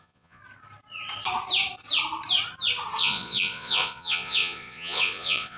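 A bird chirping rapidly: a string of short, high, downward-sliding chirps, about three a second, starting about a second in, with fainter lower calls beneath them.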